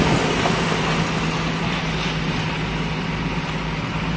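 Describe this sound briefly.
Tipper truck's diesel engine running at raised revs to drive the hydraulic hoist as the body tips up and the soil load is dumped. A steady engine note, which lifts briefly a few times.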